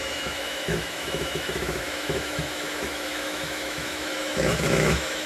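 Electric hand mixer running steadily, its beaters whirring through thick cream cheese batter in a stainless steel bowl, briefly louder about four and a half seconds in.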